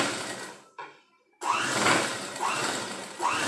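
Domestic sewing machine with an add-on electric motor stitching a sleeve seam through satin fabric. It runs in two bursts with a short stop about half a second in, and its pitch rises and falls as the motor speeds up and slows.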